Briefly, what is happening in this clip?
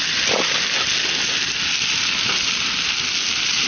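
Pot of water at the boil for cooking yabbies, giving a steady hiss.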